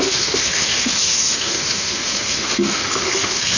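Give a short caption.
Tap water running into a stainless steel sink as a glass coffee-maker carafe is rinsed and filled under it, with water pouring back out of the glass.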